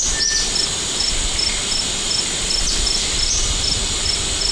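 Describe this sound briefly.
Chorus of insects.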